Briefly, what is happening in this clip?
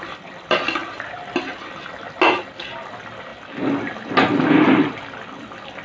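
Boiled egg pieces sliding into a simmering tomato-masala gravy in a pan, with a few sharp knocks of utensils against the pan.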